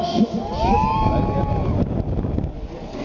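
Wind rushing over an onride microphone as a free-fall tower's seats drop, with voices and pitched sounds over it, among them a rising call about half a second in.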